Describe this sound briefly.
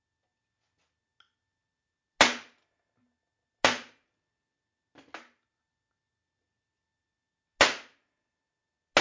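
Hammer striking a Porsche 911 steering rack housing: sharp metal blows in bursts of a few.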